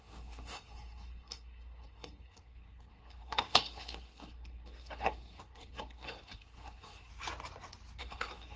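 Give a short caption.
Small product packaging being opened by hand: scattered rustling, scraping and tearing with short clicks and knocks.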